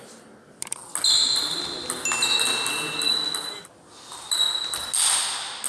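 Table tennis rally: the plastic 40+ ball clicking sharply off rackets and the table, a handful of hits with a short pause around the middle. The hits echo in a large hall.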